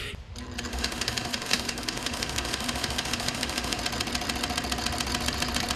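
Industrial sewing machine stitching a seam through upholstery fabric, starting about half a second in and running steadily with a rapid, even ticking of the needle.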